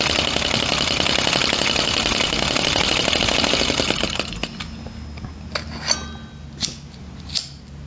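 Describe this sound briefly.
Small Star Power vacuum (flame-licker) model engine running with a fast, even ticking.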